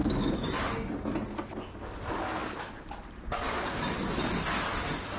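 Empty plastic bottles clattering inside a clear plastic sack, with the bag rustling as it is handled.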